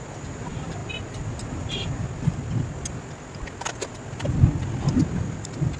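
Small steel parts clinking and jangling: loose bolts rattled in a box and a hex key knocking against the handlebar clamp, with a sharp metal click about three and a half seconds in and a few dull knocks of handling.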